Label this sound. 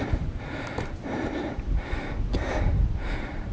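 breathing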